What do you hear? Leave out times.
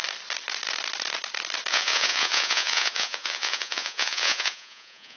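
Firework fountains burning.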